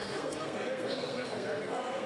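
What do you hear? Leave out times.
Table tennis balls clicking off tables and bats at several tables, echoing in a large sports hall, over a steady murmur of many voices. A few short high squeaks, from shoes on the hall floor, come through at intervals.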